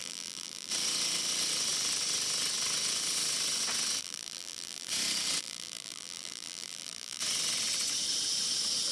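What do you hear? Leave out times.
Tiny butane-fired Philcraft V-twin marine steam engine running fast, with a steady hiss from its burner and steam.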